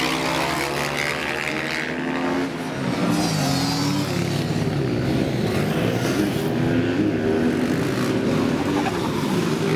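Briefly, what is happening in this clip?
Several mini supermoto race motorcycles running hard on the track, their engines rising and falling in pitch as the riders accelerate, shift and brake, with several engines overlapping.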